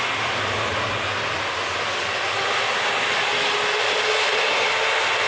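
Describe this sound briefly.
Boeing 777 freighter's twin GE90 turbofans running on the runway.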